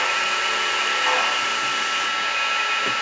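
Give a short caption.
Lionel O gauge passenger train running on three-rail track: a steady whir of its electric motor and wheels.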